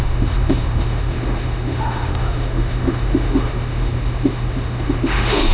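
Marker pen writing on a whiteboard: a string of short strokes over a low steady hum, with a louder rush of noise near the end.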